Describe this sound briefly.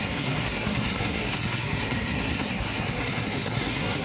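Small passenger boat's engine running steadily under way, a loud, even chugging with a fast regular beat, heard from on board.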